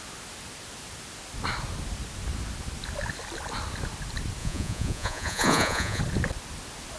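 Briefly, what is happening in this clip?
Hooked largemouth bass splashing and thrashing at the surface beside a kayak, in two bursts.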